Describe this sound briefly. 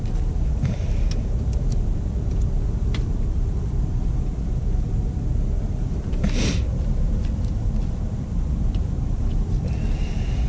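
A steady low rumble throughout.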